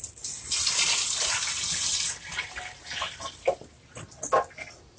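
Gasoline being poured from a can into a mini bike's small-engine fuel tank: a steady pouring rush for about two seconds, then a few trickles and light knocks as the pour stops.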